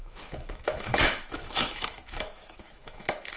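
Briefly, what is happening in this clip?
Cardboard trading-card box (a 2019-20 NBA Hoops Premium Stock mega box) being torn open by hand and its foil packs pulled out: a run of sharp tearing, crackling and rustling noises.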